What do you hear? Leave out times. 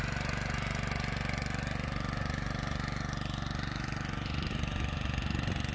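Honda FJ500 power weeder's single-cylinder four-stroke engine running steadily under load as its rotary tines churn dry soil, with a few louder thumps now and then.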